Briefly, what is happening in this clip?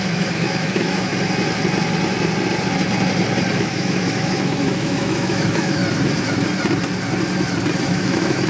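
Argo six-wheeled amphibious ATV's engine pulling away.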